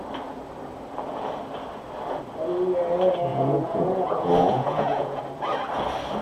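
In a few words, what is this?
voice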